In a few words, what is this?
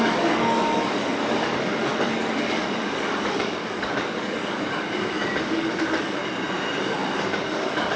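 freight train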